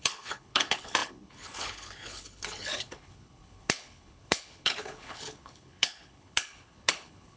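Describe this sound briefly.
Hand hammer striking a red-hot steel axe head, forged from a tractor plough disc, on a small stake anvil.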